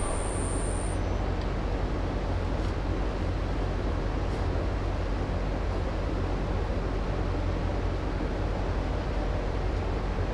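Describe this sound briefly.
Wood lathe running with a steady motor hum, while a tool works the spinning wood in loud stretches.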